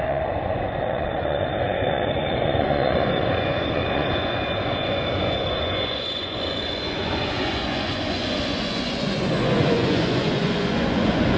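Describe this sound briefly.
Boeing 777-300ER's twin GE90 turbofan engines on final approach, growing louder as the airliner comes in low overhead.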